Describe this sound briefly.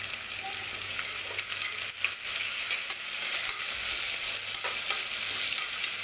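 Cut onions sizzling in hot oil in a pressure cooker while a spatula stirs them, scraping and clicking against the pot.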